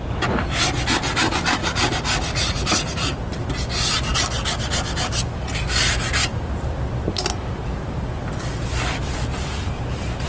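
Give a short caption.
Razor blade scraping rust and grime off the steel plate of an old handsaw in rapid back-and-forth strokes.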